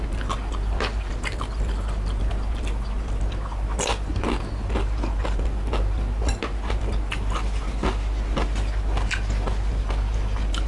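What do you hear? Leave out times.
Close-miked chewing and biting of satay and saucy noodles: wet mouth sounds with scattered short clicks and crunches.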